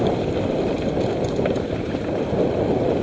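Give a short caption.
Mountain bike riding along a dirt singletrack: a steady rush of tyre and trail noise that swells and eases.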